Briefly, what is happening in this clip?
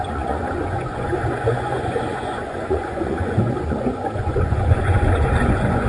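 Underwater recording of a diver breathing on a vintage double-hose scuba regulator.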